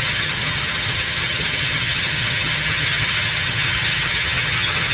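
An engine running steadily: a low even hum under a constant hiss.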